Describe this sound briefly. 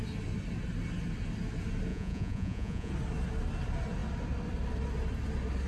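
Freight train of tank cars and covered hopper cars rolling steadily through a grade crossing, a continuous heavy rumble of wheels on rail, heard from inside a car stopped at the crossing.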